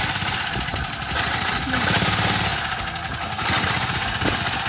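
Engine of a Honda utility vehicle running steadily, with a fast even firing rhythm.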